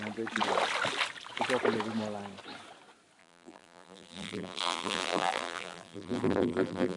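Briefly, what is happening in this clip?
Men's voices talking indistinctly.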